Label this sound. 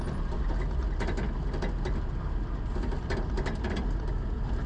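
vehicle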